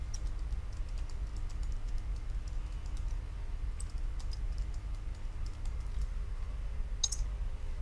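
Computer keyboard keys clicking in quick, uneven runs as a name is typed, with one sharper click near the end, over a steady low hum.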